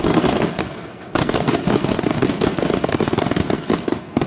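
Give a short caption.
Aerial fireworks display: rapid volleys of shell bursts and crackle.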